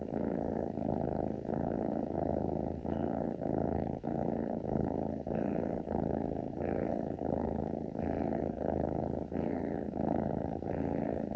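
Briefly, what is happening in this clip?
Domestic kitten purring, a steady low purr that pulses in an even rhythm.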